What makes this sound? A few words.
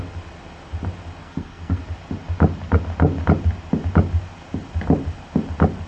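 tapping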